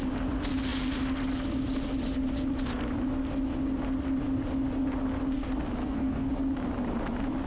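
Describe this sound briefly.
Jet ski engine running at a steady cruising speed, its drone holding an even pitch, with wind buffeting the microphone and water rushing past the hull.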